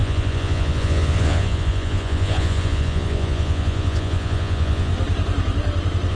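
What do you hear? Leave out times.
Vehicle engine running at a steady pace while on the move, with a steady rush of travel noise and a couple of brief clatters early on.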